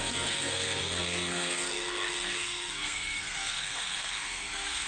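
Electric hair clipper buzzing steadily as it trims the beard along the jaw and chin.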